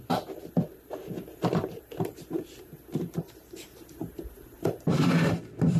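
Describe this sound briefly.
Chunky pine boards being handled on a workbench: repeated wooden knocks and scrapes as they are set down and slid across the bench top.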